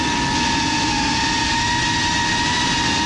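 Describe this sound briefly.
GEPRC FPV quadcopter's electric motors and propellers whining, the pitch wavering and dipping with throttle changes, over a steady rushing noise. Heard from the GoPro mounted on the drone.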